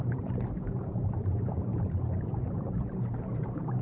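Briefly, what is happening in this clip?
Ambient subliminal backing track: a steady low hum of held tones, the kind used as a delta-wave frequency, under a rumbling, watery wash of noise with scattered faint chirps and short glides.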